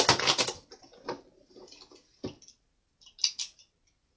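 Plastic clicks and light rattling as a Beyblade and its launcher are handled: a dense run of clicks at the start, then a few separate clicks, the sharpest about two and a half seconds in.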